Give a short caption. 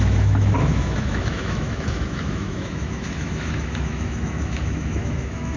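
Small hatchback car engines running at low speed as the cars roll slowly past.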